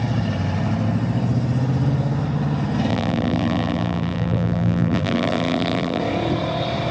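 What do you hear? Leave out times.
A loud car engine running and revving hard.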